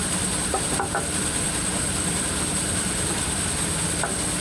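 Bandsaw running steadily with no cut under way, a constant machine hum. A few short knocks about a second in and once near the end, like wood set down on the saw's metal table.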